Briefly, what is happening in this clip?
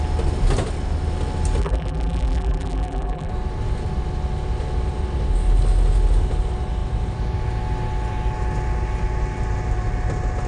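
Cabin noise inside a moving Isuzu minibus.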